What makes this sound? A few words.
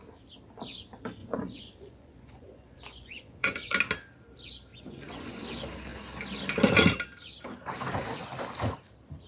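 water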